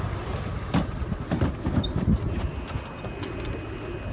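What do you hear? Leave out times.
A steady low rumble with a few sharp knocks.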